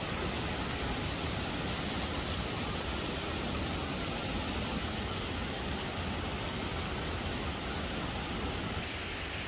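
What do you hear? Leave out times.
Water rushing over low waterfall cascades and rapids on rock ledges, a steady loud roar. Its loudness jumps up or down abruptly a few times.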